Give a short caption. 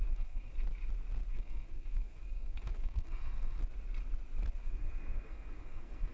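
Wind buffeting the microphone of a helmet camera on a mountain bike descending a dirt trail, a loud, steady low rumble mixed with tyre and trail noise.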